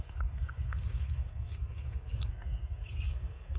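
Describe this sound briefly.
A young macaque biting and chewing a ripe mango: scattered small wet clicks and smacks of mouth and teeth on the soft fruit, over a steady low rumble.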